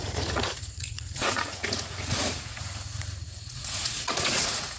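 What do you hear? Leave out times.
Dry oil palm fronds rustling and crackling in irregular bursts as a long harvesting pole is worked up in the palm's crown to cut fruit, with one sharp knock late on.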